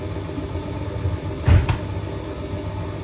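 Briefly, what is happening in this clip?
KitchenAid Artisan stand mixer running steadily, its wire whisk beating flour into a thick cake batter in a steel bowl.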